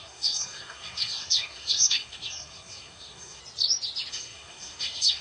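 A group of broiler chicks peeping: many short, high, falling chirps overlapping in irregular clusters.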